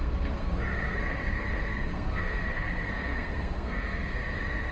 Sanchong District, New Taipei City - Xinzhuang Line (Taipei Metro)
from Sanchong Station to Touqianzhuang Station, Sony PCM D50 + Soundman OKM II